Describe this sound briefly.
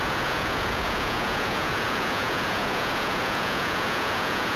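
Evektor EV-97 Eurostar ultralight climbing out after takeoff: the engine and propeller drone steadily under loud, even rushing airflow noise on the tail-mounted camera's microphone.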